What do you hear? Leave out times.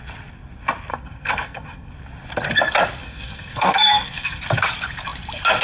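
Dishes and utensils clattering and scraping in irregular bursts.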